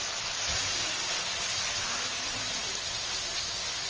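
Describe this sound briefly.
Onions and peppers sizzling in oil in a nonstick wok, stirred with a silicone spatula that now and then knocks against the pan.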